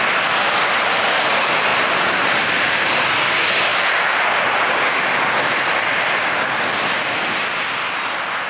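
Rolls-Royce Trent 892 turbofan engines of a Boeing 777-200ER running, a loud, steady jet rush that starts to fade over the last two seconds.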